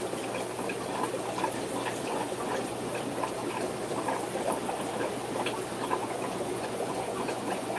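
Green algae water running out of a siphon hose into a jar below, a steady crackling trickle and splash, over a low steady hum.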